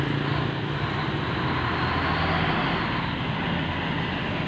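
Shacman heavy truck's diesel engine running steadily as the tractor unit with its loaded flatbed semi-trailer pulls slowly past close by, with a steady hiss of tyres on the wet road.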